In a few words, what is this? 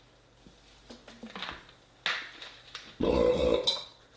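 burp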